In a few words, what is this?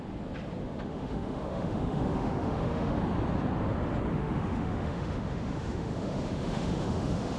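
sea waves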